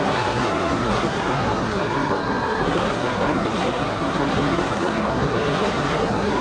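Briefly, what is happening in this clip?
Steady rushing wind noise from the airflow over the microphone of a keychain camera mounted on a Radian RC glider in flight. No motor whine shows through.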